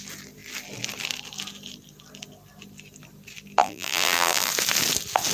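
Handling noise from a phone being held and moved against a surface: soft rustling and crinkling with scattered clicks. It is faint at first, then a sharp click just before four seconds in leads into louder rustling with a few more clicks.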